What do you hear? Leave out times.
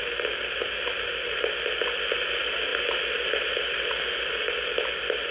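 Shortwave static from the Realistic Timekube WWV receiver's small speaker: a steady hiss with irregular crackles and pops.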